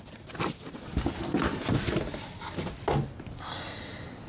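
Cardboard box flaps being opened and handled: scattered light rustles and small knocks, a sharper knock about three seconds in, then a soft sliding rustle as a hand reaches into the box.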